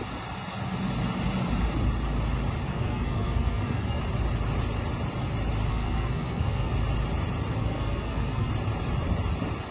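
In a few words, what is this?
concrete mixer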